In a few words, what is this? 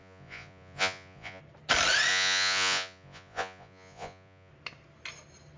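impact wrench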